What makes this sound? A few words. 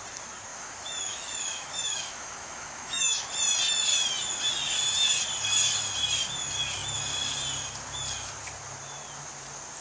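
bird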